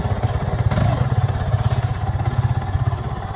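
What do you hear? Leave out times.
Motorcycle engine running steadily at low revs, with a few light knocks along the way.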